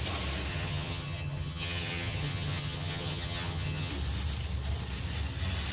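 Plastic bag crinkling as raw beef is handled in it, loudest about one and a half seconds in, over a steady low hum.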